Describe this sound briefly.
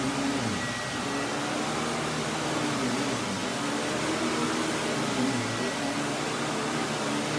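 Hoover Commercial WindTunnel C1705-900 upright vacuum running as it is pushed back and forth over carpet.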